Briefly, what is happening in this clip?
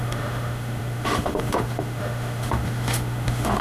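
A cardboard trading-card vending box being torn open by hand and its wrapped jumbo packs pulled out, with irregular tearing and crinkling of cardboard and foil wrappers over a steady low electrical hum.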